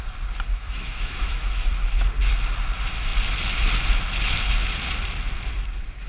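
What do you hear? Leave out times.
Skis hissing through powder snow.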